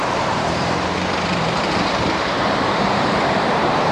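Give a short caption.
Steady noise of city road traffic, cars and other vehicles passing close by, heard from a bicycle riding among them, rising and falling a little as vehicles go past.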